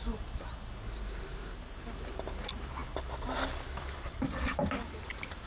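A small songbird sings one short, rapid trill about a second in. Several sharp knocks follow, the loudest around four and a half seconds in, from a dog's paws on the wooden agility boards.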